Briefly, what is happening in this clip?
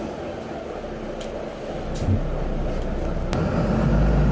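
Volvo B9TL double-decker bus's six-cylinder diesel engine heard from the upper deck.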